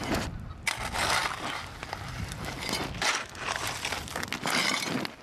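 Small metal shovel scraping and scooping coarse beach gravel and stones, several gritty strokes, as the gravel is heaped over a cloth-covered bundle on hot coals to bury it for cooking.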